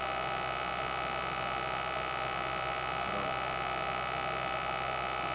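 Steady electrical hum with a constant high-pitched whine.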